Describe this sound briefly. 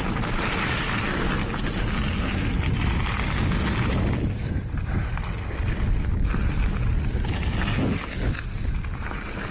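Mountain bike ridden fast down a rough trail: wind buffeting the mounted camera's microphone, tyres rolling over wet dirt, stone and gravel, and the bike rattling and knocking over bumps.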